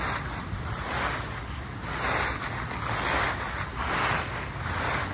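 Footsteps crunching and swishing through a thick layer of fallen maple leaves, about one step a second.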